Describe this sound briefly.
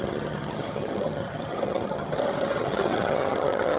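Skateboard rolling toward the microphone, the wheel noise growing louder.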